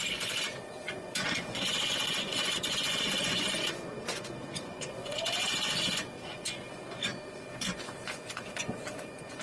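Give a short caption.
A bottle jack in a shop press being pumped by hand, in bursts of metallic rattling and clicking. Separate clicks and knocks of metal parts being handled come between the bursts.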